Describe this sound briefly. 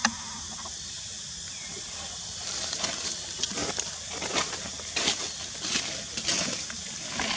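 Dry leaf litter rustling and crackling as the monkeys move and handle food on the ground: a few light crackles.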